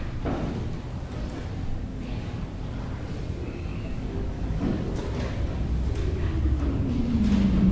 Stadsbibliotheek, Mechelen, België - Stadsbibliotheek Mechelen
[Zoom H4n Pro] Sounds from the balcony in the main hall of the Mechelen public library